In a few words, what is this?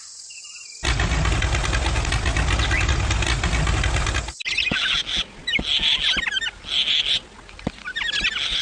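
motor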